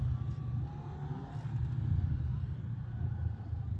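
Low, steady rumble of side-by-side UTV engines running, with faint voices.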